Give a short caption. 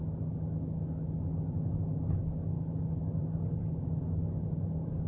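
Car driving at road speed, heard from inside the cabin: a steady low drone of engine and tyre noise with a constant hum.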